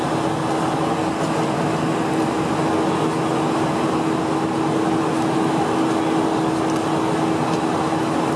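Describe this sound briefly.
Steady cabin noise of an Airbus A320-232 climbing, heard from a window seat over the wing: its IAE V2500 turbofan engines running and air rushing past the fuselage, with a steady humming tone throughout.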